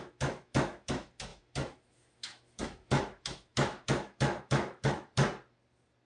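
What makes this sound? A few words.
hammer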